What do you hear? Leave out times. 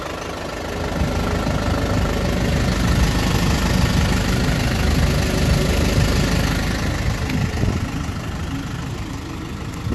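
2.8-litre Isuzu 4JB1-T turbo-diesel idling with a steady diesel clatter.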